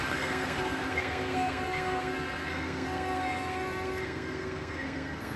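Amtrak Vermonter passenger train rolling past at close range: a steady rumble of wheels on rail with faint steady tones through it, easing slightly as the cars go by.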